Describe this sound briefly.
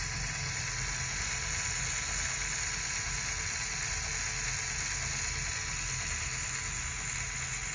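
Electric motor of a LEGO Technic RC chassis running its plastic gearbox, drivetrain and V6 piston engine: a steady whirring, ratcheting gear clatter.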